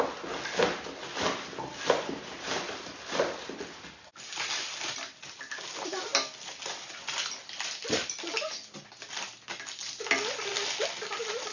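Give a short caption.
Light clatter of plastic party glasses and plastic cutlery being set out on a table, mixed with the crinkling of plastic-wrapped sweet packets being pushed into a paper piñata. It comes as many small, irregular clicks and rustles.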